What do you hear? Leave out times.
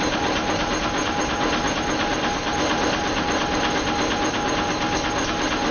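Manek N-2 wire nail making machine running at speed: a fast, even mechanical clatter from its repeated nail-forming strokes, holding steady throughout.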